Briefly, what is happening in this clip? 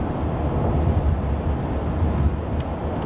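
Steady road and engine noise of a moving car, heard from inside the cabin, with a few faint clicks.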